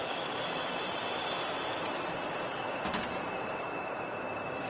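Steady industrial machinery drone with a thin high whine over it, and a single sharp click about three seconds in.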